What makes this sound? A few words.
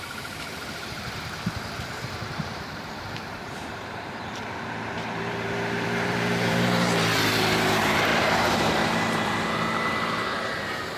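vehicle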